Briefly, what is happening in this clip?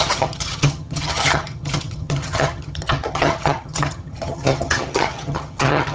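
A cardboard hobby box of foil-wrapped hockey card packs being opened and the packs taken out and handled: irregular crinkling and rustling of the foil wrappers and cardboard, with light clicks and taps.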